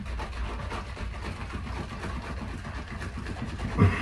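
A can of expanding spray foam insulation being handled and dispensed into a gap, faint and noisy, with a short louder sound about four seconds in.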